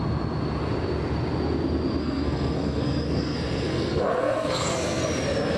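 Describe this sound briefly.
Ford Mustangs driving past, their engines running with a continuous rumble.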